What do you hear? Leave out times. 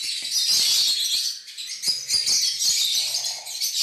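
Aviary flock of lovebirds chattering and chirping continuously, many high calls overlapping, with scattered knocks from handling close to the microphone.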